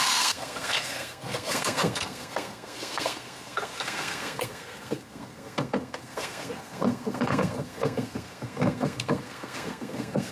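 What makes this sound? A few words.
power drill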